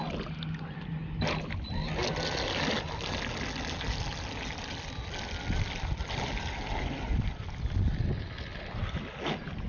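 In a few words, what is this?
water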